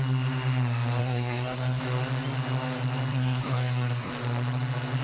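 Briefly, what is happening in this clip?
Align M480 multirotor's electric motors and propellers whining steadily, heard from the camera on board.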